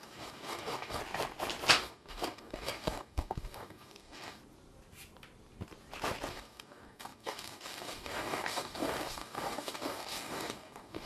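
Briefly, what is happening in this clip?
Cardboard box and plastic packaging of a diamond painting kit being handled.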